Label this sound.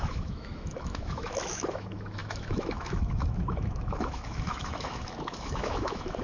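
splashing water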